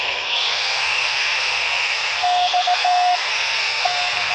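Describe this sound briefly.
Morse code on a 2-metre radio.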